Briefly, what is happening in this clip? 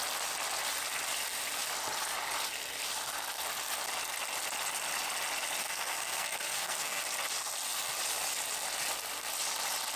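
Canned tuna frying in hot oil and garlic in a ceramic-coated frying pan.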